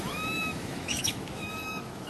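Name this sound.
macaque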